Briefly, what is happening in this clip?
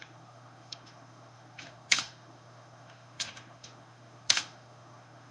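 Typing on a computer keyboard: irregular key clicks in small clusters.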